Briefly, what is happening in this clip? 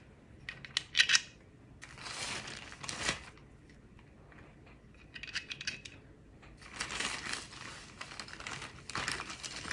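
A series of short rustling, squeaky rubbing sounds, with pauses between them, as coloured foam pieces are handled and pressed into the holes of a foam toy tree.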